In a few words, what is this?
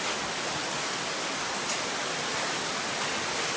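stream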